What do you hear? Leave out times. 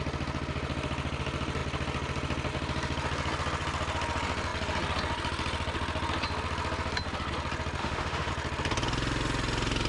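Pit bike engine idling steadily.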